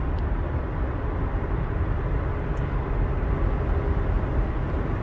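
Inside the cabin of a 2015 Nissan Murano accelerating at highway speed: a steady, loud rumble of road and wind noise, with the V6 engine pulling through its CVT. Engine revs and speed are rising.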